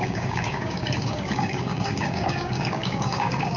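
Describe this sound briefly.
Water poured in a steady stream from a glass jug into an aluminium pressure cooker full of soaked chickpeas, splashing and gurgling on the chickpeas.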